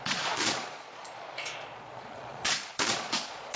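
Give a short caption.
A .45 ACP Springfield 1911-A1 pistol firing about two dozen single shots at an irregular pace, some in quick pairs and triples.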